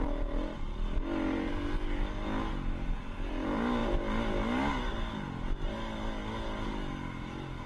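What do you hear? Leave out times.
Dirt bike engine being ridden, revving up and down over and over, its pitch rising and falling with each change of throttle.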